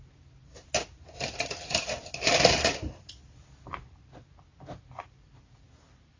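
Irregular light clicks and rattles of small hard objects being handled, thickening into a short dense clatter about two and a half seconds in, then a few scattered clicks.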